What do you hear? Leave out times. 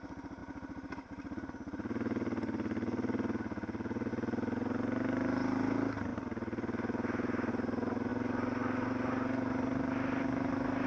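Suzuki DR650's single-cylinder four-stroke engine idling steadily.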